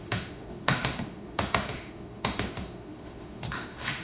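Hard-boiled egg shell cracking under the fingers, in a few short clusters of sharp crackling clicks.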